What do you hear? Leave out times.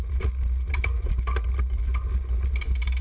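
Ride noise picked up by a camera mounted on a cyclocross bike's handlebars as it is ridden over grass and dirt: a constant heavy rumble of wind and vibration, with frequent rattles and knocks from the rough ground.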